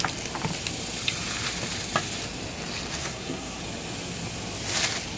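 Clear plastic packaging bag crinkling and rustling as hands pull it off a machete, with small crackles throughout and a louder rustle about five seconds in.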